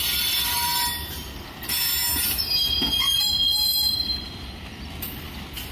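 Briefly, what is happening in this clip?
Union Pacific manifest freight train's covered hoppers and tank cars rolling past with a steady low rumble.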